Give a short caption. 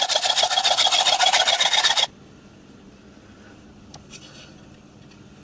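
Cast-iron brake blocks being machined in short edited clips.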